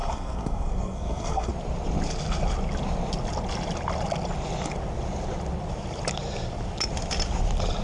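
Wind rumbling on the microphone, with small water splashes and sloshing from a trout being handled in a landing net, and one sharp click near the end.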